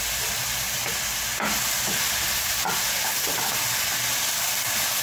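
Chopped pumpkin sizzling as it fries in hot oil in a non-stick pan, stirred with a wooden spatula that knocks sharply against the pan three times.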